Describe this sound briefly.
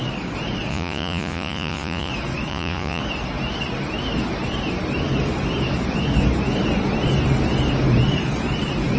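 A car alarm sounding continuously.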